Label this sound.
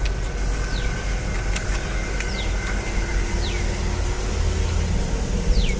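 animal call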